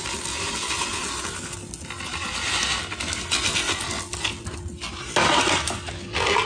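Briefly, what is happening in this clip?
Small candies pouring out of cardboard boxes and a tube and rattling onto a heap of candy in a toilet bowl, in several pours separated by brief pauses.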